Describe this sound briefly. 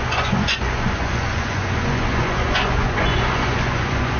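Knife chopping and tapping on a cutting board: sharp clicks at irregular intervals over a steady hiss.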